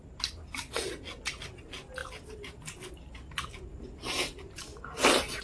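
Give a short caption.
Close-miked mouth sounds of eating wheat dhido with fish head curry by hand.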